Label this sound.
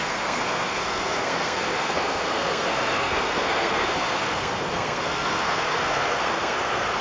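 stream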